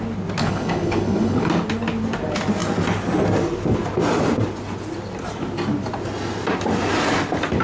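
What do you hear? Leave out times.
Clicks, knocks and rattles of an opened CRT TV's circuit board and plastic chassis being handled, irregular and scattered.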